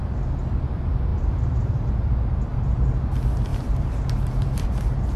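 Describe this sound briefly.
Steady low rumble of outdoor background noise.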